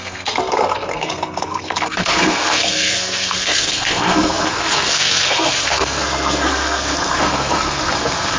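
Kitchen tap running steadily into the sink and splashing over a bowl as soaked, blended black-eyed peas are rinsed through a stainless-steel colander. The tap starts about two seconds in. Before that, the bean slurry is poured into the colander, with a few light knocks of bowl on metal.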